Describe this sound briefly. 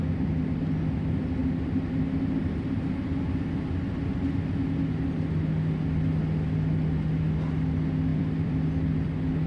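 Cabin noise of a Boeing 787-8 taxiing on GE GEnx engines at taxi power, heard from a window seat: a steady drone with a low hum.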